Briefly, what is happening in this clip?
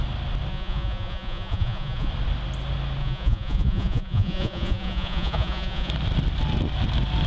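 A 1995 Chevrolet Monte Carlo driving slowly around a gravel lot, its engine running steadily, with heavy wind noise on the microphone.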